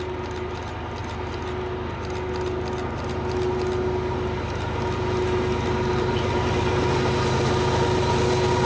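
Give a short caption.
Canadian Pacific GE ES44AC diesel-electric locomotive, with its V12 engine, leading an intermodal freight train as it approaches, growing steadily louder.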